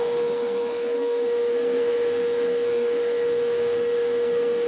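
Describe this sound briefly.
Cordless reciprocating saw running and cutting into a cast iron radiator: a steady motor whine with the blade rasping on the metal.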